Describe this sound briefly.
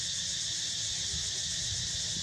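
A chorus of insects keeps up a steady, high-pitched shrill drone that does not change, with a low rumble underneath.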